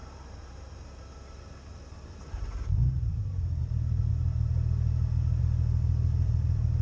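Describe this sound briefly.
Motorcycle engines idling.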